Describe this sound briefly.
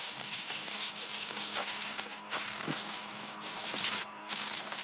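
Handheld electric grinder or sander working a paulownia wood slab, a steady motor hum under a hissing grind.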